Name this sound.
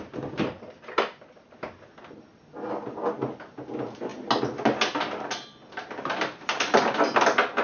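equipment handling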